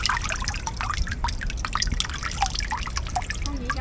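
Water running and dripping out of a large lattice shrimp trap as it is lifted from the water: a steady trickle broken by many quick drips and small splashes.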